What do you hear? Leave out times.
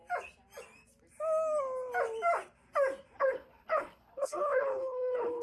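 Borzoi singing: long drawn-out howls that slide slowly down in pitch, broken by short yips that drop sharply in pitch.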